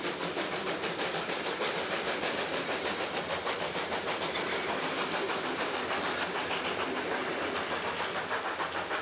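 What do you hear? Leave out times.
Steam locomotive working hard up a gradient with a train of coaches, giving fast, sharp exhaust beats as it passes.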